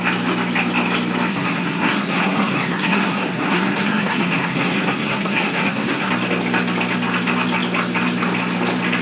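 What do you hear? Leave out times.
A steady watery rushing, like running or pumped water, over a constant low hum, with no separate sounds standing out.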